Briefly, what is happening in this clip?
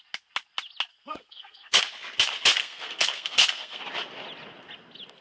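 Shotgun fire.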